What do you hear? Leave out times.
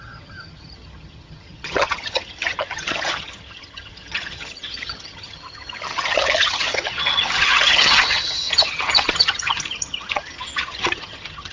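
Hands swishing a bunch of freshly picked lotus flowers through shallow water, splashing and sloshing in three spells.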